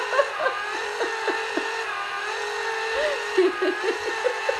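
Small battery-powered motor of a Hot Wheels toy garage running with a steady whine.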